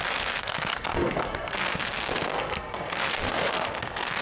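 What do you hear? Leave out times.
Fireworks display.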